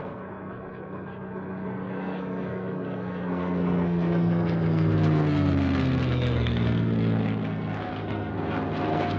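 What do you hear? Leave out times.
Propeller-driven World War II fighters, an F4U Corsair, a Spitfire and a P-51 Mustang, flying past in turn, their piston engines droning loudly. The pitch slides down as each aircraft passes.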